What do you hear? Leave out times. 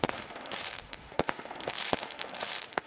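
Two Weco consumer firework cakes, 25 Carat and Ipanema, firing together. Sharp bangs come thick and fast over dense crackling, with no pause.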